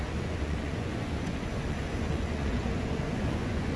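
Low, steady rumble of a large coach's engine idling, which stops abruptly at a cut near the end.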